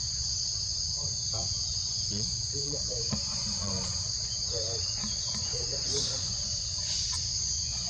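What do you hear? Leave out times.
Steady, unbroken high-pitched insect chorus.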